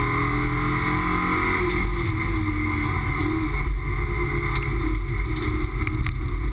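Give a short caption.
Toyota MR2 race car's engine heard from inside the cabin at racing speed, its revs climbing and dropping again and again through gear changes and lifts for corners, over constant road and tyre noise.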